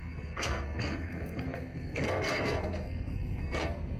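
Toy remote-control excavator's small electric motors and plastic gearing whirring in short bursts as the boom and bucket lift, the longest burst about two seconds in, over a steady low hum.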